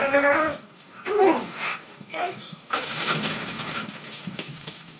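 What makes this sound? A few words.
dog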